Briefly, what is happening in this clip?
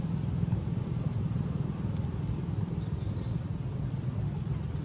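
Steady low rumble of outdoor background noise.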